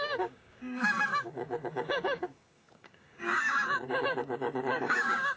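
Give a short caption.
Greylag goose calls.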